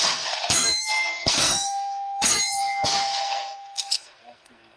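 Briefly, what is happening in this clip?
About eight pistol shots from a Springfield Armory 1911 in 9mm.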